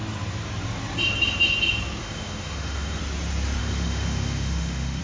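Low rumble of road traffic, growing louder in the second half as a vehicle passes, with a brief high-pitched tone, like a distant horn toot, about a second in.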